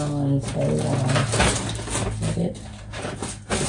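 A person's low, held hum with a few short handling noises.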